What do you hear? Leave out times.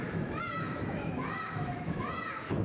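Children in the crowd yelling and calling out over and over in an echoing gym hall.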